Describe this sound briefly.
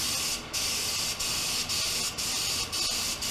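Compressed-air hiss of a mini gravity-feed paint spray gun spraying black base coat, with several brief breaks as the trigger is released and pulled again.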